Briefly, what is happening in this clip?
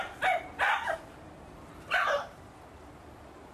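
New Guinea singing dogs vocalising: a few short, sharp yelps.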